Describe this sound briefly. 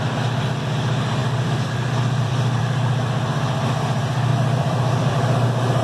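EMD WDG4D diesel locomotive hauling a loaded freight train, its engine running under load and growing steadily louder as it approaches and comes alongside.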